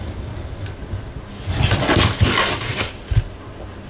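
Scissors snipping paper and the paper rustling as the corners of the wraparound paper around a chipboard clipboard are mitered: a short cluster of snips and rustles in the middle, with a light click before and after.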